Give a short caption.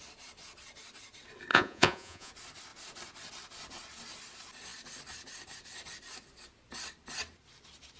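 Hand work on a bench: a craft knife scraping and trimming paint from the painted housing of a Peugeot coffee grinder, in small scattered scrapes and clicks.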